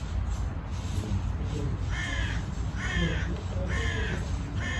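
A bird calling four times, short harsh calls evenly spaced just under a second apart, starting a little before halfway through.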